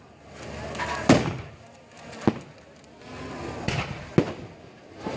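Paper-blast confetti cannons firing: about five sharp bangs at uneven intervals, with a rushing noise swelling between them.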